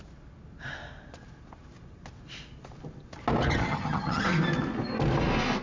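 Heavy wooden lattice doors banging, with a loud thud about three and a half seconds in, a rattling scrape, and a second bang a little under two seconds later.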